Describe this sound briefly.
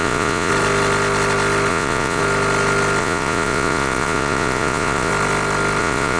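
Nescafé Dolce Gusto capsule coffee machine's electric pump buzzing steadily as it forces coffee from the capsule into a glass of milk froth for a cappuccino.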